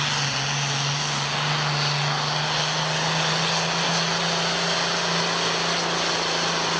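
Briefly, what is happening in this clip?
Engine of a 1969 John Deere pulling tractor at full throttle, dragging the weight sled down the pulling track. The engine note holds steady and loud.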